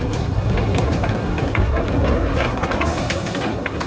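Factory conveyor machinery running: a steady low rumble with irregular clicking and clattering, and a short burst of hiss about three seconds in.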